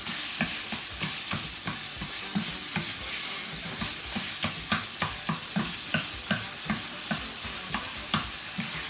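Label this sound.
stir-frying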